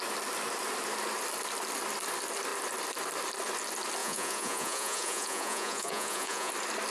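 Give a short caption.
Chopped ginger and garlic sizzling in hot oil in a kadhai, a steady frying hiss.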